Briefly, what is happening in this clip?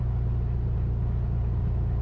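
A 1975 Mooney M20F's 200 hp fuel-injected Lycoming IO-360 four-cylinder engine and propeller running at takeoff power, heard loud inside the cockpit.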